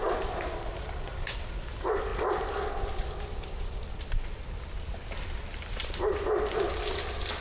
with distant sounds of barking dog and tennis hall users